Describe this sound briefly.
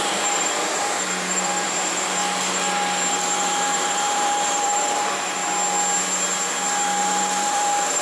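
Shark Stratos corded stick vacuum running on carpet while it is pushed back and forth, a steady motor whine over rushing air.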